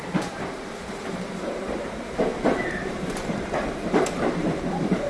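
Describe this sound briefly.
Electric train on the JR Iida Line running, heard from inside the carriage: a steady rumble with a few sharp clicks.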